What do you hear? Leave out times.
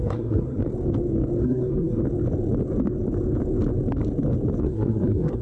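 Lego train running along plastic Lego track, heard from a camera riding on the locomotive: a steady rumble of motor and wheels with frequent sharp clicks.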